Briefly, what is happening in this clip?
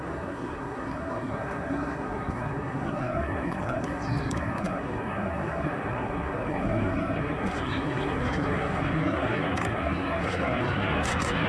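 Boeing 777 freighter with GE90 turbofans on final approach and landing.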